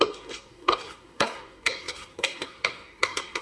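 Metal spoon knocking and scraping inside a stainless-steel saucepan as sticky melted marshmallow is scraped out into a steel mixing bowl: repeated sharp clinks, about two or three a second, each ringing briefly.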